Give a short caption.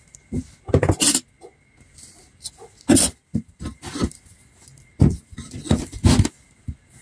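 Irregular knocks and clacks as a small rewound motor stator is handled and shifted in a steel bench vise, with quiet gaps between them.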